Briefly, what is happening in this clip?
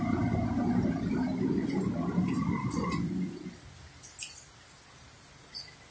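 A car driving through floodwater.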